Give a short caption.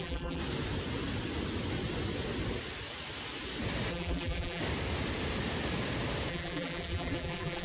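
Water rushing out through an open dam gate in a heavy flow as silt and debris are flushed from the reservoir.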